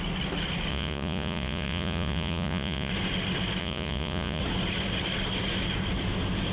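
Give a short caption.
Class 42 Warship diesel-hydraulic locomotive D821, with twin Maybach V12 engines, running under power as it hauls the train, heard from a coach window behind it over steady rail and wheel noise.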